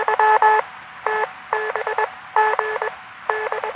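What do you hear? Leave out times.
Morse code (CW) from a truSDX QRP transceiver: a steady stream of keyed dots and dashes, with several tones sounding together.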